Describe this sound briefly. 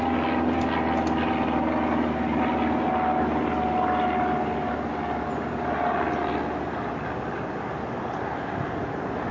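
Cessna Citation Latitude's twin Pratt & Whitney PW306D1 turbofans whining on landing approach, a steady high whine that falls slowly in pitch over a low rumble.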